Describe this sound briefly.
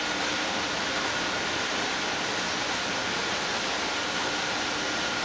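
Steady machine-shop running noise: an even hiss with a constant high-pitched whine and a faint low hum, unchanging throughout, from large CNC machinery under power.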